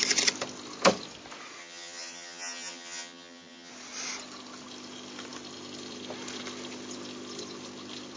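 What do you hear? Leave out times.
Small vivarium waterfall trickling steadily over a low hum.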